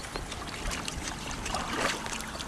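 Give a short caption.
Shallow muddy water sloshing and splashing irregularly as bare feet wade and hands grope through it.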